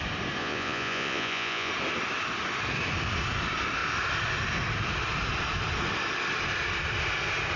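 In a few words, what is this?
jet engine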